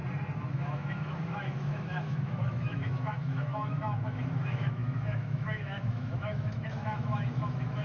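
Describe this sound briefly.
A pack of banger race cars lapping the oval track together, their engines blending into one steady, continuous noise.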